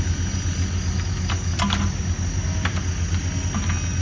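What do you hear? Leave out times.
A steady low rumble, whose source is not shown.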